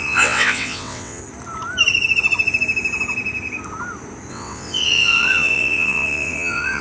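A bird repeats a trilled call: pulsing notes about two seconds long, dropping slightly in pitch, one about every three seconds. Softer chirps sound between them. About half a second in there is a short splash of muddy water as the eel is handled.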